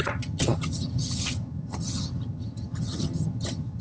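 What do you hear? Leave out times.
Paper planner stickers being handled: sheets rustling, stickers peeled from their backing and pressed onto a paper planner page, in scattered soft crinkles and taps.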